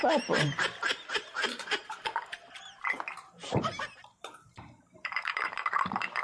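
A person's voice laughing and vocalizing, over crisp crunching from pork-rind chicharon crisps being bitten and chewed, with a brief lull a little after the middle.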